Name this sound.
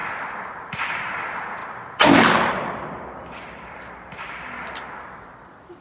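revolver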